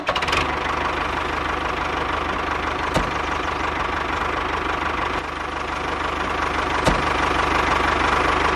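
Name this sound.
tractor engine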